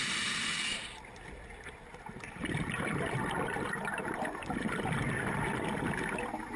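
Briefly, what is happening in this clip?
Water noise through a GoPro's underwater housing.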